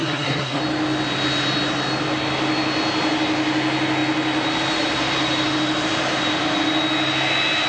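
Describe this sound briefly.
Twin turbofan engines of a Boeing 767 freighter running at taxi idle: a steady jet rumble with a high whine.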